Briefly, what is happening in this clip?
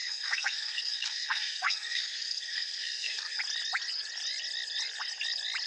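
Night chorus of frogs.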